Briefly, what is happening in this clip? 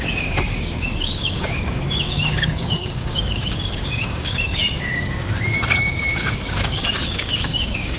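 Songbirds chirping and singing in quick, high phrases throughout, with a few soft clicks in between.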